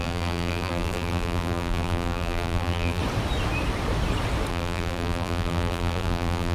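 Steady rush of fast-flowing creek water pouring over and below a spillway, the stream high and rough after heavy rain.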